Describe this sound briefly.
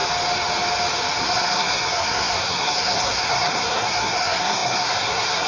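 Toy bubble machine's small fan motor whirring steadily: a constant hum over an even hiss.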